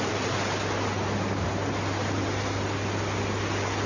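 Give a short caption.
A child jumping into an indoor swimming pool.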